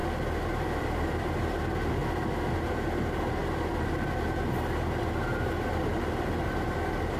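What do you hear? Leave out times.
Diesel truck engine running steadily with road noise as the truck drives slowly, heard from inside the cab.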